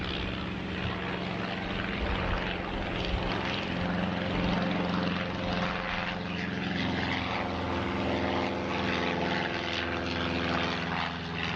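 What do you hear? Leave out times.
Nieuport WWI biplane's piston engine and propeller running steadily on the ground.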